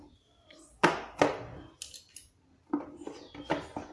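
Pocket knife blade slitting the seal stickers on a cardboard smartphone box, with sharp scrapes and knocks as the box and knife are handled on a tile floor.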